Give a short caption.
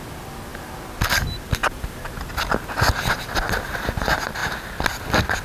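Handling noise on an RC plane's onboard camera: a scattered run of clicks, knocks and rubs as fingers grip the fuselage next to the camera.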